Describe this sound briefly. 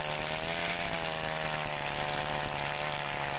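Two-stroke chainsaw running.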